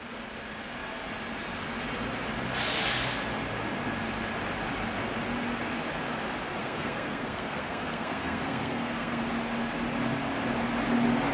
Donegall Pl, Belfast, UK - Queens Arcade
Recording in a common space of shoppers, local buses driving in peak times of traffic, fewer people in the area, and space becomes much quieter. Beginning of Lockdown 2 in Belfast.
16 October 2020, ~18:00